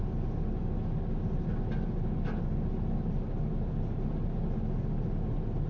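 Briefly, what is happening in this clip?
New Holland crawler excavator's diesel engine running steadily as the machine swings and digs.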